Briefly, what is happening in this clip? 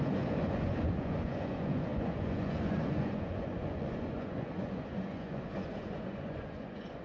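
Freight train of empty flat wagons rolling along the rails: a steady rolling noise of wheels on track with a few faint clicks, fading steadily as the wagons move away.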